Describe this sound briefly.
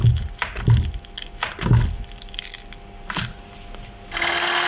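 Gloved hands handling a hook-and-loop sanding disc: irregular clicks, rustles and ripping sounds.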